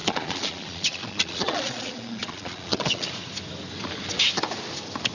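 Tennis rally: the ball struck back and forth with rackets in sharp pops, with a player's falling grunt on a shot about one and a half seconds in.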